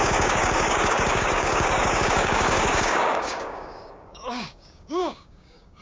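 Thompson submachine gun firing one long, rapid, continuous burst that stops about two and a half seconds in. After it, a wounded man gives three short pained groans, each falling in pitch.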